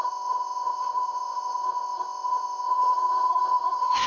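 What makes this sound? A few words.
test tone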